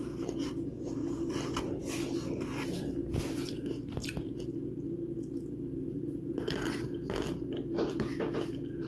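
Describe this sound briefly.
Close-up eating sounds: someone chewing a spoonful of cottage cheese and cherry tomatoes, with a spoon scooping in a paper bowl, heard as a scatter of soft clicks and smacks over a steady low hum.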